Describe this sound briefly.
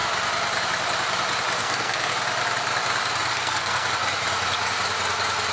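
A few faint clicks.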